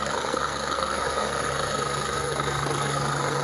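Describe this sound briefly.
Helicopter rotor and turbine engine running loudly and steadily as it comes in to land, with a high thin whine above the blade noise.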